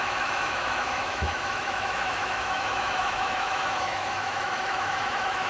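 Heat gun running steadily: an even rush of blown air with a steady hum. One brief low thump about a second in.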